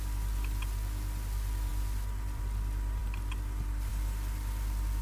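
Steady low electrical hum with a thin high whine above it, the background of the recording setup, and two faint clicks about a second and three seconds in.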